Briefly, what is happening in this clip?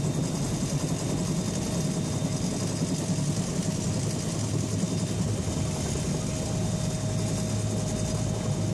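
Bell UH-1 Huey helicopter heard from inside the cockpit in flight: the turbine engine and rotor make a loud, steady drone.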